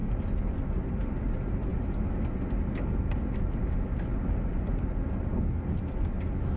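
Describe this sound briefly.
Steady low rumble of a car driving at road speed, tyre and engine noise heard from inside the cabin, with a few faint light ticks.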